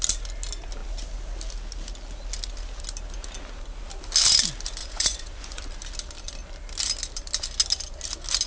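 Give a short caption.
Metal climbing hardware (carabiners and gear on a climber's harness) clinking and jangling in irregular bursts as he moves up snowy rock.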